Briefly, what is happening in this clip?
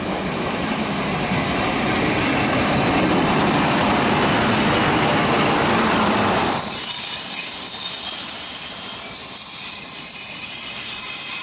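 ÖBB class 2143 diesel-hydraulic locomotive: first a loud rumbling run on the rails.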